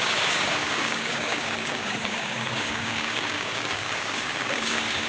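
Muddy rainwater rushing down a roadside ditch: a steady running-water noise.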